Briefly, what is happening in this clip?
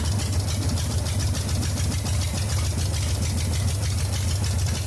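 Harley-Davidson Shovelhead V-twin engine idling steadily.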